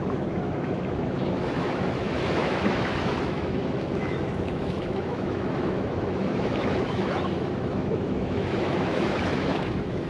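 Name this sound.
ocean waves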